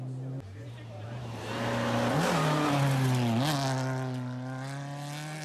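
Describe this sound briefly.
Rally car engine revving hard on a gravel stage, climbing through the gears with sharp breaks at each shift as it approaches and passes.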